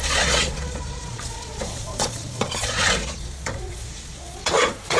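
Noodles being stir-fried in a steel wok: a spatula scrapes and tosses them against the pan over a frying sizzle. Several sharp scrapes, with a quick run of louder ones near the end.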